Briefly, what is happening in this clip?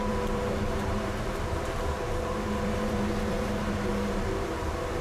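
Electric trolleybus running steadily through a tunnel, heard from inside the cabin: a low rumble with several steady whining tones from the drive.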